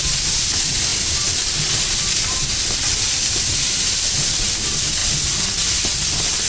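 Steady sizzling hiss of pork strips hanging in a wood-fired smoker, their fat sweating out and dripping, with a low, uneven rumble underneath.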